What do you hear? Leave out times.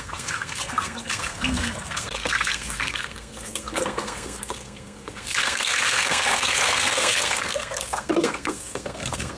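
Snakehead fish being washed in a steel bowl of water, splashing.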